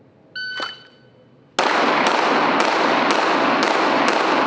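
Shot timer's start beep about half a second in. About a second later come six rapid 9mm pistol shots, roughly half a second apart, each ringing on in the reverberation of an indoor range.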